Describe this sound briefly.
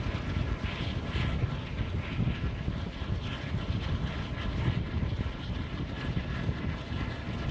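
Diesel-hauled express train running at speed, heard from on board: a steady rumble of coach wheels on the rails and rushing air, with the drone of the ALCO WDG-3A diesel locomotive's engine under load.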